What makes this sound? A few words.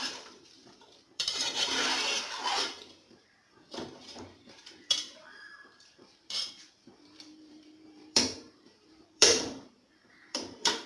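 spoon stirring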